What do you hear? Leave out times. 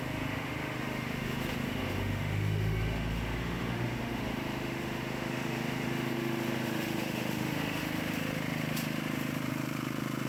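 Walk-behind petrol lawn mower engine running steadily while being pushed across grass, its note shifting a little as the load on the blade changes.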